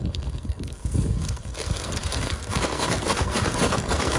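Paper bag of McDonald's Shaker Fries being shaken to coat the fries in seaweed seasoning: a fast, rhythmic paper rustle and rattle that grows louder about two seconds in.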